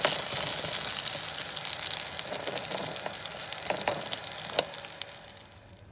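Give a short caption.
Hot oil sizzling as dried red chilies and Sichuan peppercorns fry in a wok.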